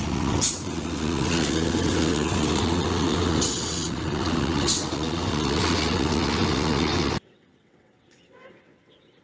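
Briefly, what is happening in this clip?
Heavy pile-boring rig machinery running.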